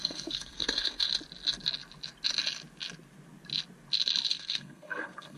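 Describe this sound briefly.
Underwater noise picked up by a submerged camera: irregular bursts of hissing, crackling water noise with scattered clicks, as a jerkbait is worked near the surface.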